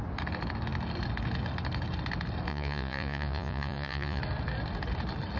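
Long white cane with a ball-shaped rolling tip sweeping across brick pavers, giving a rapid, irregular run of clicks and rattles as it runs over the joints, over a steady low background rumble.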